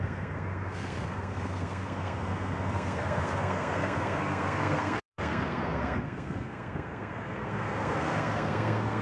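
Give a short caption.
Road traffic.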